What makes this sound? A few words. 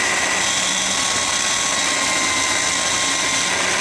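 belt sander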